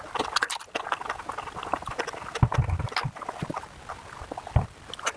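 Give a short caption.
Sped-up, close-miked mouth sounds of a person eating soft, saucy palak paneer: rapid, pitched-up wet chewing, squelching and lip-smacking clicks.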